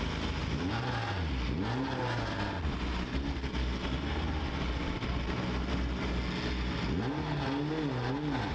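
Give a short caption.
Race car engine running.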